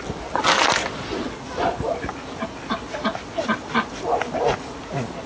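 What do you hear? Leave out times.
Himalayan sheepdog puppies suckling at their mother, with small wet smacking clicks and short squeaks and grunts.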